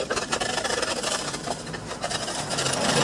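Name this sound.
rubbing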